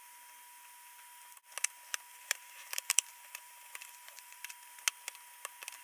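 Scissors snipping thin cereal-box cardboard: a run of sharp, irregular clicks beginning about one and a half seconds in and stopping shortly before the end, over a faint steady hiss.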